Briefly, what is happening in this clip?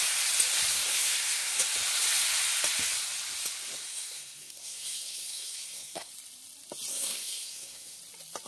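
Pointed gourd frying in oil in an aluminium wok, a metal spatula stirring and scraping against the pan.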